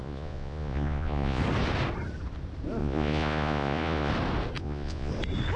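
Wind buffeting the camera microphone in swells during a parachute canopy descent. A few sharp clicks just before the end, then a short whooping yell that rises and falls.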